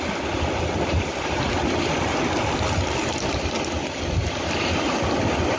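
Wind buffeting the microphone: a steady rush with a gusty low rumble, and a few faint taps.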